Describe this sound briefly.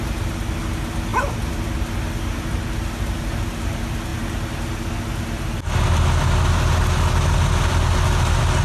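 Fire-engine motors running steadily.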